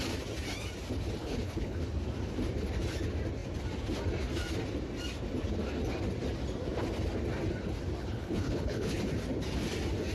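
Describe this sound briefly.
Loaded freight train's gondola wagons rolling past close by, a steady rumble with steel wheels clattering irregularly over the rail joints.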